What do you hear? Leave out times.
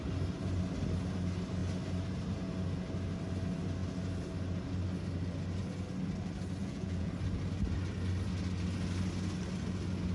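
Rice combine harvester's diesel engine running steadily under load, with the clatter and rush of its cutting and threshing machinery.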